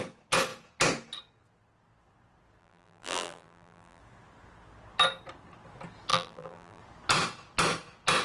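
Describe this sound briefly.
Short-handled sledgehammer striking a steel socket used as a driver, hammering a new upper ball joint into a Dana 44 steering knuckle.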